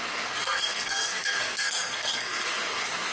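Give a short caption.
Metal spoon stirring, scraping and clinking inside a small stainless steel saucepan, in two spells of rapid ringing clinks.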